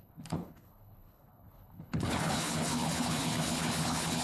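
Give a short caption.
A power tool spinning out the rear seat bolts in three runs.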